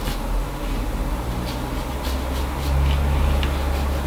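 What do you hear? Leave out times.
Toothbrush scrubbing isopropanol over the freshly soldered pins of a QFP chip on a circuit board, a quick run of short brushing strokes. The board is being cleaned after soldering.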